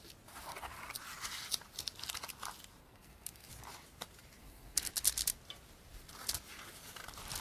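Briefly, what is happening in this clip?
Close-up crinkling, tearing and scratching of objects handled on a desk, in irregular crackly runs with many sharp clicks.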